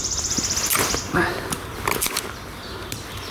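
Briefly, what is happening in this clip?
A fixed-blade bushcraft knife slicing wood in a few short, sharp cuts as it shaves down the handle of a small carved spatula.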